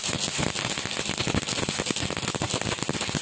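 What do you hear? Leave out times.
Stick-welding arc crackling steadily as a flux-coated electrode burns and lays a weld on steel.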